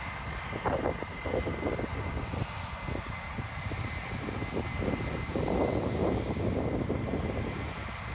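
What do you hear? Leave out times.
Self-propelled pea harvesters (pea combines) running in the field.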